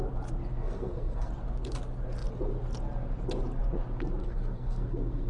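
Soft handling sounds at the table: a crisp lettuce leaf rustling and crinkling as it is wrapped around a small crispy shrimp pancake, with scattered light clicks, over a steady low hum.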